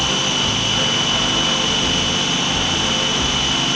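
Small electric food processor running steadily with a high whine, blending malunggay (moringa) leaves, garlic, lemon and olive oil into a fine pesto paste.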